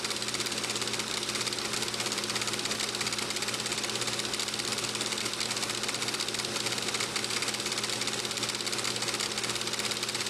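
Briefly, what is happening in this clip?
Home-movie film projector running at a steady pace, a constant mechanical whirr with a low hum that never changes.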